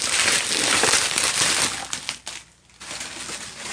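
Plastic bubble wrap crinkling and rustling as it is pulled off a boxed vinyl figure, with many small crackles; it dies down about two and a half seconds in, leaving only faint handling.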